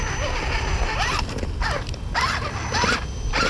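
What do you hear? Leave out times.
Radio-controlled rock crawler's Tekin Pro4HD brushless motor and geared drivetrain whining in short bursts, the pitch rising and falling, as the truck crawls over logs.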